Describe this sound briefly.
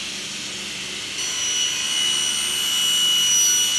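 Table saw running while trimming a glued-up hardwood cutting board, a steady high-pitched whine from the spinning blade over a light hiss.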